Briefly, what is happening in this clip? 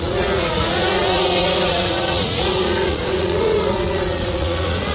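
Blade 200 QX quadcopter's motors and propellers buzzing in flight, the pitch rising and falling constantly with throttle changes. Several louder surges come and go.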